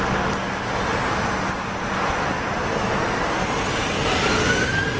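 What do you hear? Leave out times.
Boeing 737-800's CFM56 jet engines running as the airliner moves onto and along the runway.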